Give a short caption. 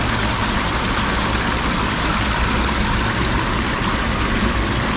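Spring water gushing steadily from several wall pipes and splashing into a concrete channel, with a low rumble of road traffic underneath.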